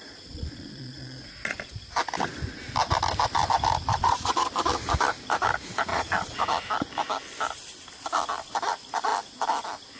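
Small moncholo catfish croaking out of the water while held in the hand: a run of rapid, irregular croaks starting about one and a half seconds in.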